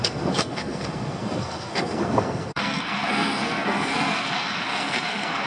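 Wind buffeting the microphone in a small open boat, with a few knocks. After a sudden break just under two and a half seconds in, the boat is under way: a steady rush of wind and water over the low, even hum of its outboard engine.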